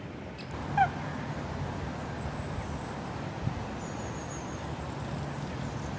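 Outdoor ambience with a steady hiss of wind, and one short, loud call gliding downward about a second in, like a water bird's call, with a few faint high chirps later; the background hiss drops away suddenly near the end.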